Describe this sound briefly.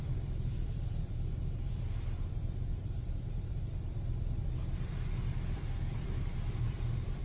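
Automatic car wash heard from inside the car's cabin: a steady low rumble.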